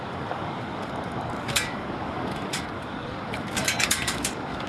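Sharp metallic clicks from a bicycle's rear hub brake fitting being adjusted by hand: one click about two seconds in, another a second later, then a quick run of several near the end, over a steady outdoor background of traffic noise.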